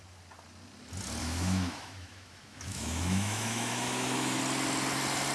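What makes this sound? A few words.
SUV engine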